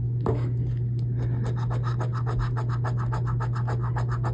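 A scratch-off lottery ticket being scratched with a small hand-held scratcher in quick, even back-and-forth strokes, about eight a second, starting a little over a second in. There is a single sharp click about half a second in, and a steady low hum underneath.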